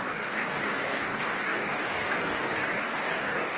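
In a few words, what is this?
applause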